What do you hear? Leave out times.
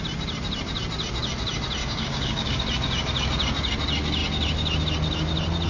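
Electric motor and flapping gearbox of a radio-controlled ornithopter seagull whirring with a fine, rapid buzz as it flies overhead, the sound shifting slowly as it moves away and back.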